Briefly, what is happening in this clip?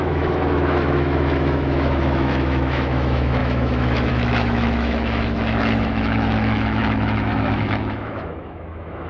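Rolls-Royce Merlin V12 engines of a Hawker Hurricane and a Supermarine Spitfire at full takeoff power, growing louder as the pair climbs past.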